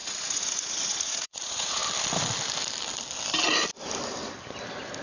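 Rohu fish pieces frying in hot oil in a pan, sizzling steadily. The sizzle drops out abruptly twice and swells briefly just before the second break.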